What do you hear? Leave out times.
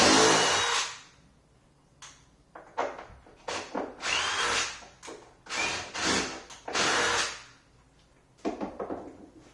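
Cordless drill boring a recess into a wooden butcher-block countertop. There are two long runs.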